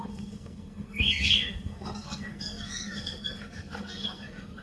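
A bird squawks loudly once about a second in, for about half a second, with fainter chirps before and after.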